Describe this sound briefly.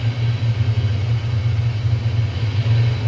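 ATV engines running steadily, a low, even rumble with no revving.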